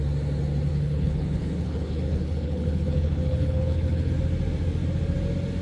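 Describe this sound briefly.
Cabin sound of a diesel local railcar running along the line.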